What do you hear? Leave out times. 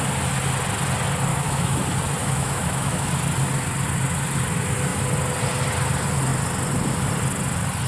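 Palesse GS12 combine harvester running steadily as it harvests wheat, a low even hum, under a steady high chirring of insects in the grass.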